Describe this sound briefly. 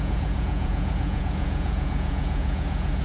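Diesel engine of a heavy earthmoving machine running steadily.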